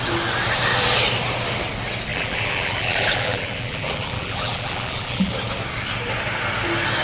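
Radio-controlled 1/8-scale electric buggies running on a dirt track: a hiss of tires and motor whine that swells and fades as the cars pass, over a steady low hum.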